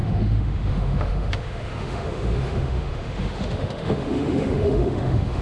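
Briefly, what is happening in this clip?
Strong wind buffeting the microphone in an uneven low rumble, over water washing against the boat's hull.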